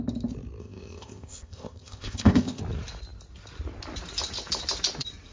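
A bulldog making short, low vocal sounds close up while being petted, once near the start and again about two and a half seconds later, amid handling noise.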